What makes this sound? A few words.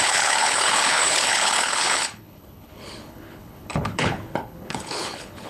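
drill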